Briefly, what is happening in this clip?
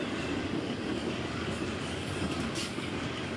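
Double-stack intermodal freight train's well cars rolling past close by, a steady loud rumble with the rhythmic clickety-clack of wheels over rail joints.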